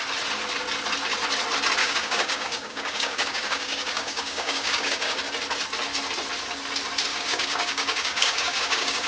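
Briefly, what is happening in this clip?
Shaving soap lather being worked between wet hands: a steady soft squishing with fine crackling of the foam.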